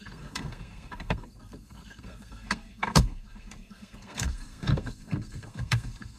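Plastic dashboard trim of a VW T6 being prised off by hand around the standard head unit: retaining clips and panel edges give a series of irregular clicks and knocks, the loudest about three seconds in.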